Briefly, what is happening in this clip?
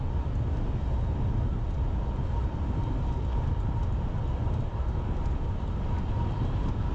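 Wind rumbling on the microphone of a moving bicycle over city traffic noise, with a thin steady whine through most of it and a few short clicks.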